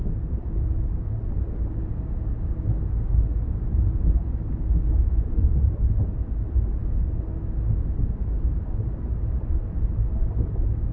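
Car driving along the road: a steady low rumble of road and engine noise, with a faint hum that comes and goes.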